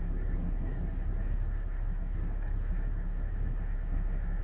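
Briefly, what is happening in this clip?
Steady, unchanging engine-like hum, like a motor idling, with faint short high chirps now and then.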